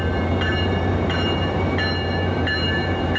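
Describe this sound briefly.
MBTA F40PH-3C diesel locomotive pulling in with its bell ringing steadily.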